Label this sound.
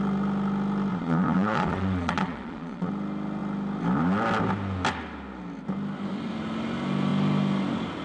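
car engine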